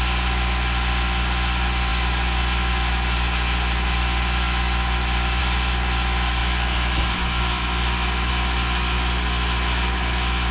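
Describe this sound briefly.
Steady electrical hum and hiss with no speech: the noise floor of a wired handheld microphone, with mains hum.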